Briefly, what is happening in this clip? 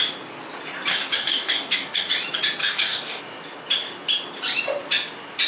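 White-eyes bathing among the leaves of a potted plant: quick, irregular wing flutters and rustling of leaves, mixed with short high chirps.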